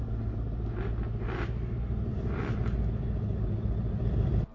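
Mercedes-AMG C63 sedan's twin-turbo V8 running at low revs as the car pulls slowly away, a steady deep drone with a few short noisy flares over it. The sound cuts off suddenly near the end.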